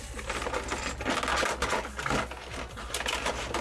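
Cardboard collection box being opened and unpacked by hand: irregular rustling and crinkling of card and plastic packaging, with scattered sharp clicks.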